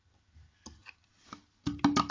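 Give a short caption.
Plastic screw caps being twisted onto plastic drink bottles and the bottles handled on a wooden floor: scattered clicks and knocks.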